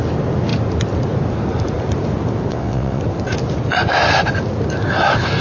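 A sharp gasping breath a little after three seconds in, then a second, softer breath near the end, over faint low background noise.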